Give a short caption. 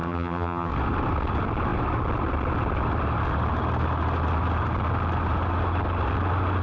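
Briggs & Stratton LO206 single-cylinder four-stroke kart engine running at racing speed, its pitch rising and falling with the throttle through the laps, heard close up from the kart itself with the rush of air and tyre noise over it.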